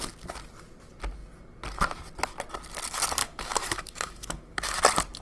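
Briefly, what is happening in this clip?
Plastic wrapping and foil card packs being ripped and crinkled as a box of hockey cards is opened, in repeated bursts of tearing.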